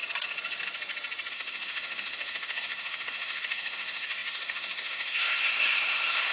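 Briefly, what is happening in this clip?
AlgoLaser DIY Kit MK2 diode laser engraver running a fill engraving, its head sweeping rapidly back and forth: a steady high hiss and whine from the machine.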